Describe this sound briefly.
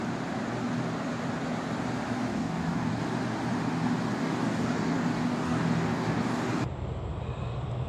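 Steady low engine-like rumble with a constant hum, like traffic or motor noise.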